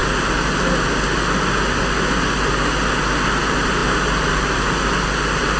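Steady background hiss of room tone and microphone noise, with a faint low hum underneath.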